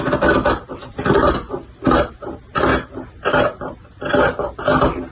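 Scissors cutting through several layers of folded fabric along a curved neckline: a steady series of about eight snips, roughly one every three-quarters of a second.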